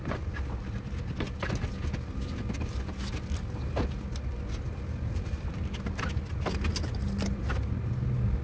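Scattered plastic clicks and knocks as a car's electric radiator cooling fan and its plastic shroud are worked down into place against the radiator, the loudest knock about three and a half seconds in. A steady low rumble lies underneath.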